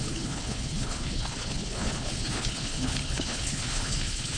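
Steady road and engine noise inside a moving car: a low rumble under a high hiss.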